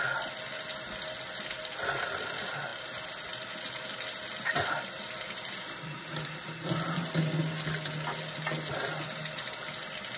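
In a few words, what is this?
faucet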